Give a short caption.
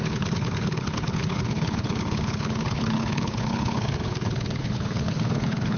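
Small kart engine heard onboard, running hard at a steady, loud drone while racing, with other karts' engines close by drifting up and down in pitch.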